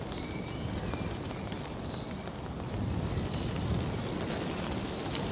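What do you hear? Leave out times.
Outdoor nature ambience: small birds chirping over a steady, crackly rustling hiss.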